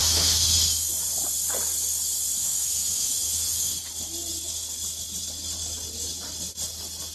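A steady, high-pitched chorus of insects droning in woodland. It drops in level about half a second in and again about halfway through.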